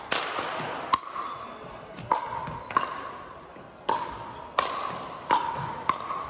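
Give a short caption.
Pickleball rally.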